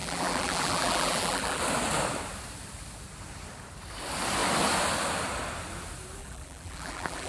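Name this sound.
ocean waves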